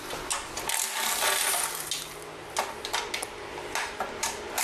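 Cordless driver running in short bursts to back out oil pan bolts, mixed with sharp metallic clicks and clinks of the socket and loosened bolts.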